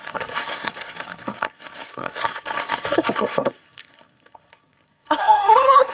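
Thin white plastic packing wrap crinkling and rustling in quick, irregular crackles as it is pulled off a small, heavy object, for about four seconds. After a brief quiet pause, a woman's drawn-out exclamation of surprise comes near the end.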